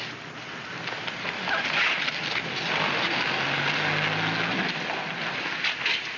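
A car driving past: engine hum and road noise that grow louder to a peak around the middle and then fade away.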